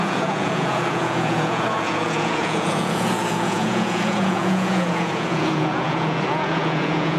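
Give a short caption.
A field of mini stock race cars, Fox-body Mustangs among them, running together on a short oval: several engines working hard at once, their pitch rising and falling over and over as the cars lap.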